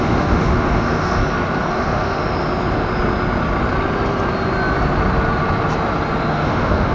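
Tipper lorry and asphalt paver running steadily with diesel engine noise as the lorry's body is raised to tip asphalt into the paver. A faint high whine slowly falls in pitch.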